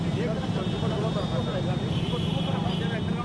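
Several men talking, their voices overlapping, over a steady din of street traffic.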